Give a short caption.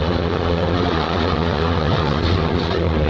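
Hitachi hydraulic excavator working a loading cycle: its diesel engine runs steadily and loud, with held tones that shift in pitch as the machine swings a bucket of fill over to a dump truck and back to the dig face.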